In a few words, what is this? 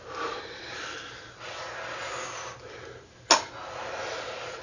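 breathing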